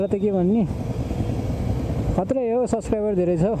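A man talking in two short stretches, with a steady rumble of a motorcycle engine idling and street traffic filling the pause between them.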